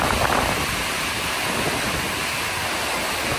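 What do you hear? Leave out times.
River whitewater rushing over a rocky falls and rapids.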